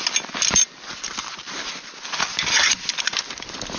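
A sprung steel leghold trap being pulled up out of the snow: snow crunching and scraping, with clusters of sharp metal clinks from the jaws and chain about half a second in and again around three seconds.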